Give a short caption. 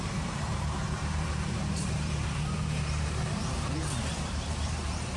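Steady low engine-like rumble, with a few faint sharp clicks.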